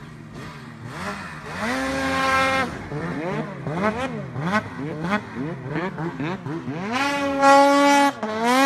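Two-stroke mountain snowmobile engine revved up and down over and over as the sled works through deep powder. It is held at high revs for about a second around two seconds in, and twice more near the end.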